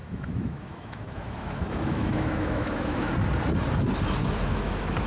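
Road traffic noise, vehicle engine and tyres, that grows steadily louder over several seconds.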